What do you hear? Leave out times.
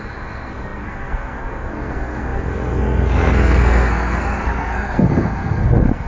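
Road traffic on a bridge.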